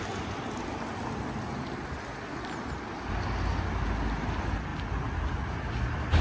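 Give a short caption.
Road traffic on a city street.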